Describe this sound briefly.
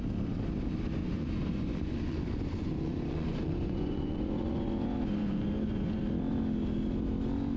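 KTM 790 Adventure R's parallel-twin engine through an Arrow titanium slip-on exhaust, pulling and easing off over and over, its pitch rising and falling.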